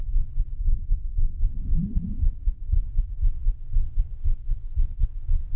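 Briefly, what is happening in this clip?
Rapid, regular heartbeat thumps, racing after strenuous exercise.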